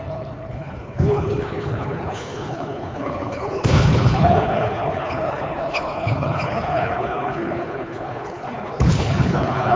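Volleyball rally in a large gym: several sharp hits of the ball, the loudest about two, four and a half and nearly nine seconds in, each ringing on in the hall, with players' calls and shouts in between.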